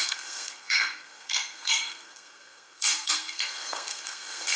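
Sharp metallic clicks and clinks, about eight in all with short ringing, from a small torque wrench and extension working on a knock sensor in the valley of an LS V8 block and being lifted off it.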